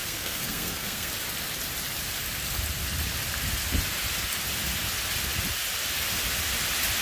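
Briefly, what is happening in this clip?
Heavy downpour of rain, a steady hiss.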